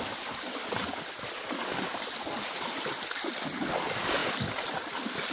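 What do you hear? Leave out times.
Water splashing and sloshing without a break as cattle wade through flooded pasture, in many small irregular splashes.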